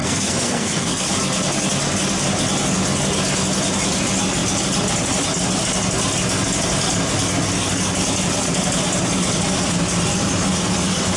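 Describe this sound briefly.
632 cubic-inch big-block V8 marine engine running steadily at idle on an engine dyno, heard close up with no revving.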